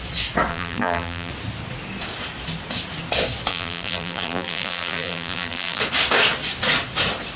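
Plastic broom sweeping a concrete floor in short, irregular swishes, growing busier from about four and a half seconds in. Two sharp knocks come about half a second in.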